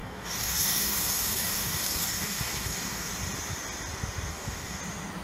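A sudden, steady high-pitched hiss of compressed air venting from the EG2Tv Ivolga electric train's pneumatic system. It starts about half a second in and lasts about five seconds over a steady low rumble.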